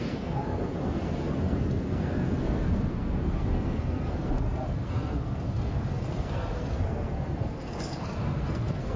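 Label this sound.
wind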